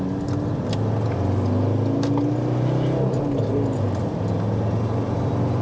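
Ford Ranger's engine and road noise heard from inside the cab as the truck pulls away under throttle. The engine note strengthens about half a second in and then holds steady.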